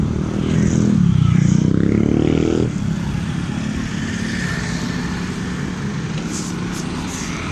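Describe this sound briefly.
Motorcycle engine running while riding, with road and wind noise.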